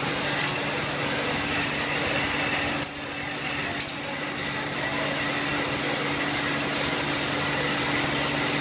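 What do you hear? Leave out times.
Shrimp conveyor and color-sorting machinery running steadily: an even, continuous hiss over a low electric-motor hum, with a few sharp clicks and a brief drop in level about four-fifths through.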